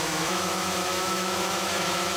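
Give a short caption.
Autel EVO II quadcopter hovering at close range, its four propellers giving a steady multi-tone whine that rises and falls slightly as the drone holds position in the wind.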